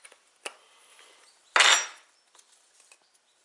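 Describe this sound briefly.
Light metal clinks and handling noises of hand tools working on a Briggs & Stratton lawnmower carburetor.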